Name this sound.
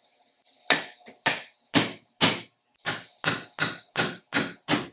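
metal knocking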